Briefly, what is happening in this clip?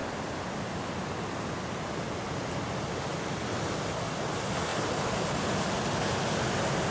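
Surf breaking and washing onto a shingle beach.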